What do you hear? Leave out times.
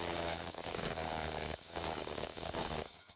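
The grinding wheel of a Berlan TCT saw blade sharpener grinding a tungsten-carbide saw tooth: a loud grinding with a wavering whine.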